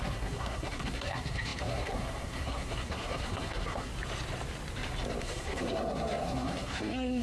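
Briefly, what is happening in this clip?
Colored pencil scratching on watercolor paper in short shading strokes, with a few soft gliding vocal sounds.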